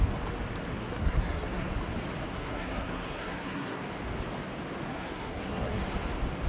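Wind blowing on the microphone over a steady hiss of wind and river water, with low buffeting gusts about a second in and again near the end.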